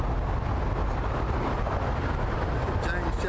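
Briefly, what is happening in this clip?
Steady city street noise with passing traffic, and low, indistinct voices in the first part.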